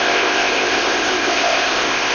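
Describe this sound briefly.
Electric walk-behind floor stripper running steadily, its blade peeling a strip of vinyl floor covering up off the concrete.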